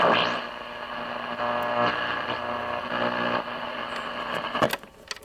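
A 1950s Zenith Trans-Oceanic tube radio playing a broadcast through static, with a word or two of speech near the start. About four and a half seconds in there is a sharp click, after which the sound drops to a faint steady hum.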